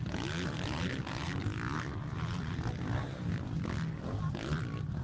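450 cc motocross bike engines revving on the track, pitch rising and falling as the riders work the throttle over the jumps.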